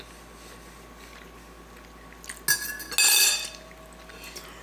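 A metal fork set down on a plate: a short click about two and a half seconds in, then a louder clatter that rings briefly.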